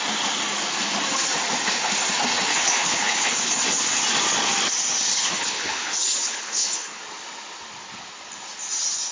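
EMU local train coaches passing close by, wheels clattering and rumbling over the rail joints. About halfway through the sound drops away abruptly, leaving a quieter train in the distance with a few short high-pitched squeals of wheels on the curve.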